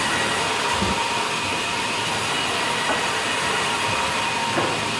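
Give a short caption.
Sawmill band saw running and cutting lengthwise through a log, a steady loud hiss and whine.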